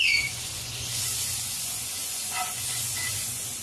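Butter melting and sizzling in a hot nonstick frying pan, a steady hiss. A brief high falling chirp sounds at the very start.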